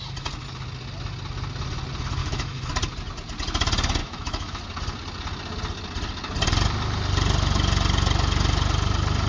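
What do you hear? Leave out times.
Swaraj 744 XT tractor's three-cylinder diesel engine running while the tractor sits with its tyres sunk in sand.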